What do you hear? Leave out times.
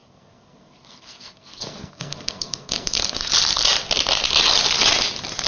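Foil wrapper of a 2024 Elite football trading-card pack being torn open by hand.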